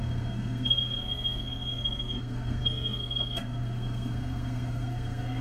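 Commercial convection oven's timer beeping at the end of its cooking time: one long high beep of about a second and a half, then a shorter one cut off by a click, over the oven's steady hum.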